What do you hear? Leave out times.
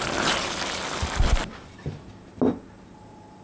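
Curry simmering with a steady sizzling hiss in a stainless steel sauté pan as metal tongs stir and scrape through it.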